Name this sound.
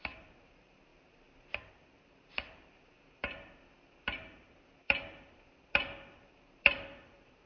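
hammer on anvil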